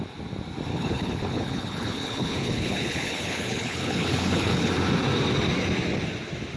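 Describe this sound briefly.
Class 150 Sprinter diesel multiple unit running along the platform, its underfloor diesel engines and wheels on the rails growing louder as the carriages pass close by.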